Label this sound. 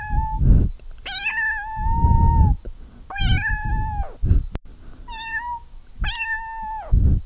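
cat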